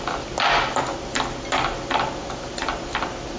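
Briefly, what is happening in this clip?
Metal fork clinking and scraping against a glass mixing bowl while stirring dry cornbread mix to break up the clumps.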